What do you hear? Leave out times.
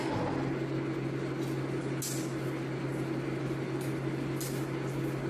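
Close-up eating sounds: a man chewing fried chicken.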